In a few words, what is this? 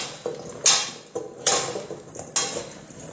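spoons on bowl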